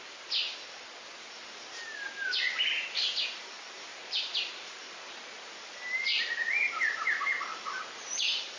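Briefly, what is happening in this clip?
Birds chirping and singing.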